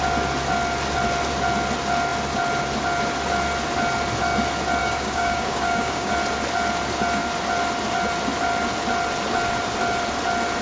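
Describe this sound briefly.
Railway level-crossing warning bell ringing over and over at an even pace with a steady two-note tone, over a constant hiss of rain.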